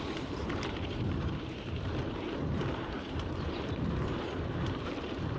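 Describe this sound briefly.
Mountain bike riding a dirt trail: steady wind buffeting on the microphone with scattered clicks and rattles from the bike over rough ground.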